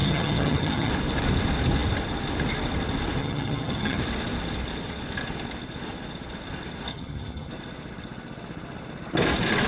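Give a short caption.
Onboard sound of a small racing kart running flat out on tarmac.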